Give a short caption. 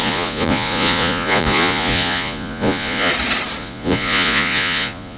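A pet's claws scratching and tapping at an inflated rubber balloon.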